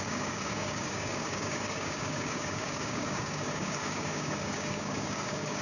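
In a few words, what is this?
engine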